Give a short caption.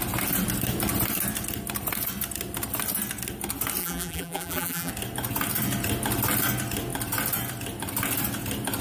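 Automatic metal zipper slider mounting machine running, mounting brass sliders with decorative pullers onto metal zipper chain. It makes a fast, continuous metallic clicking and clatter over a steady low motor hum.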